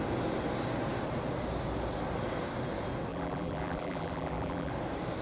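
Steady jet aircraft noise: an unbroken rumble with a hiss above it, holding level throughout.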